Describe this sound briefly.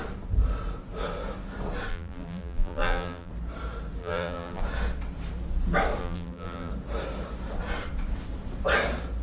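A man breathing hard through a set of sit-ups.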